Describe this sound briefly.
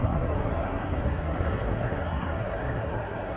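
Boeing 777F freighter's twin jet engines rumbling steadily as the aircraft rolls out on the runway after touchdown, a low, even roar with a faint steady hum.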